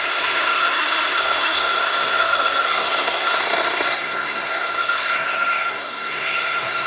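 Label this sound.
domino joiner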